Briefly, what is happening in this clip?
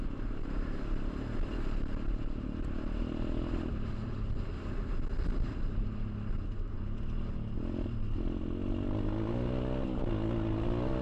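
Pit bike's small single-cylinder engine heard close up on board, revving up and dropping back again and again as it accelerates out of bends and shifts gears.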